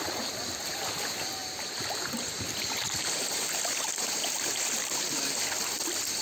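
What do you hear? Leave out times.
Seawater sloshing and splashing close by, a steady wash dotted with many small splashes and clicks.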